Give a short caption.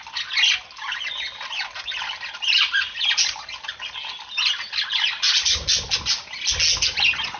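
A group of budgerigars chattering.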